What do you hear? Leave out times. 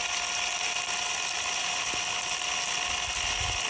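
Ryobi cordless impact driver running continuously with a steady whine and a mechanical rattle, under a heavy spray of water hissing over it. Its battery board is exposed, and the tool keeps running through the soaking.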